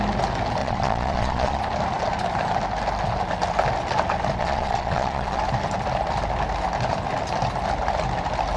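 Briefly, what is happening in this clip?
Many horses' hooves clip-clopping on a paved road in a dense, irregular clatter, from the team of grey horses drawing the Diamond Jubilee State Coach and its mounted cavalry escort, over a steady low rumble of the coach and hooves.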